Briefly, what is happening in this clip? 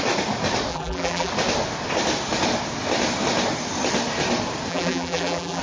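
Red LHB passenger coaches of an express train passing close by at speed, their wheels clattering over the rail joints in a quick, steady rhythm over a continuous rolling rumble.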